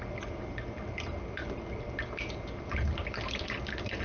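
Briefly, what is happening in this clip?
Grapeseed oil poured from a plastic bottle into a plastic tub.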